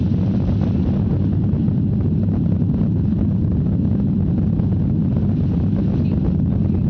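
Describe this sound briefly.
Boeing 737 jet engines at take-off thrust during the take-off roll, heard from inside the cabin as a loud, steady, low rumble together with the rumble of the wheels on the runway.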